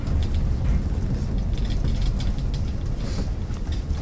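Cabin noise inside the Shanghai Transrapid maglev train as it creeps to a stop at walking pace, about 8 to 6 km/h: a steady low rumble with scattered light clicks and rattles.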